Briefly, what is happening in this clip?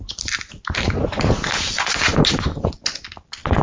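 Kittens' paws and claws scuffling and scratching on a tatami mat and a corrugated cardboard scratcher: irregular short scrapes and scratches.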